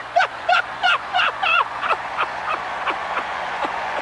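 A man laughing heartily into a handheld microphone: a run of 'ha' bursts, about three a second, each dropping in pitch and growing fainter as the laugh winds down, over a steady background hiss.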